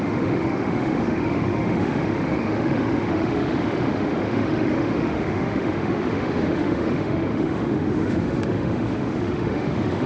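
Steady roar of breaking ocean surf, an even rushing noise without pause.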